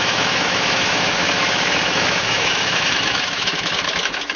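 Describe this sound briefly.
Homemade bandsaw sawmill running steadily on its 22-horsepower V-twin engine, the band blade sawing lengthwise through a hemlock cant.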